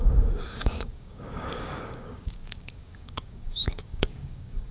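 Soft close-microphone ASMR sounds: scattered small wet clicks and a breathy hush, with a low thump near the start.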